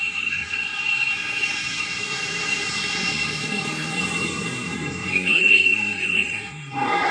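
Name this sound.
train horn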